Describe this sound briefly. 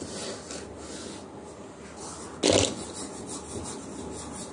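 Felt-tip pens and small paint jars being handled and set down on a paper sheet.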